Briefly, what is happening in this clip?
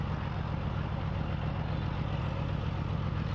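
Class 31 diesel-electric locomotive's English Electric V12 engine working under power, a low throbbing that grows steadily louder as the train approaches.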